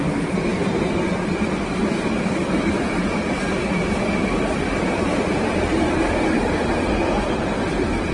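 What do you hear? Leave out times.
Container freight train wagons rolling past close by: a steady, even rumble of wheels on rails with faint high squealing tones.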